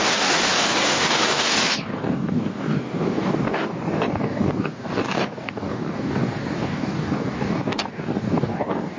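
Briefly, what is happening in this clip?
Wind buffeting the microphone while riding at speed on a motorcycle: a steady rushing noise with louder gusts.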